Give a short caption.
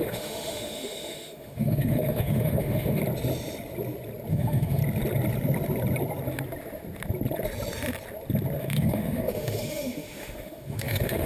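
Scuba regulator exhaust bubbles from a diver breathing underwater.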